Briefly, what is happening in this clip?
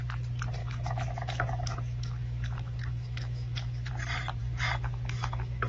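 A domestic cat eating tuna cat food from a tray, with irregular small wet clicks of chewing and licking. A steady low hum runs underneath.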